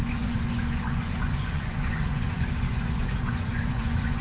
Oakwood Cemetery, Austin, TX, USA - Cemetery Irrigation Duct 2
Recorded with a pair of DPA 4060s and a Marantz PMD661
1 November 2015